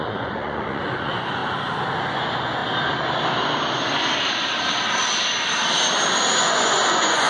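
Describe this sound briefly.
Blue Angels F/A-18 Hornet jet passing overhead.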